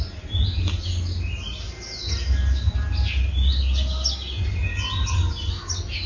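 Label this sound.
birds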